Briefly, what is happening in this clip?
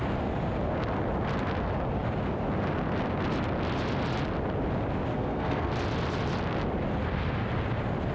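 Rushing airflow buffets the camera's microphone on a hang glider in flight.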